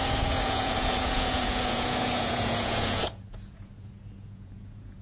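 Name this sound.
power tool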